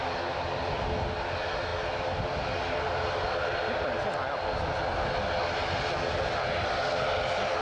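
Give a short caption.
Twin turboprop engines of an ATR 72 airliner running, a loud, steady propeller drone with no marked rise or fall.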